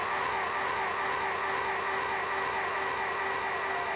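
A public-address system after a crowd's loud chant: a steady hum with two held ringing tones, and the chant's echo fading under it.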